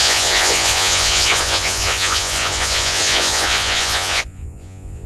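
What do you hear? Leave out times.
Battered shrimp deep-frying in hot oil in a cast-iron cauldron: a loud, dense sizzle full of small pops.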